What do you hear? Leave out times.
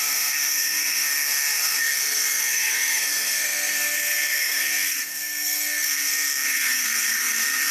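Milwaukee M18 cordless 4½-inch angle grinder (2680-20) cutting through half-inch rebar with an abrasive wheel: a steady high whine with a grinding hiss.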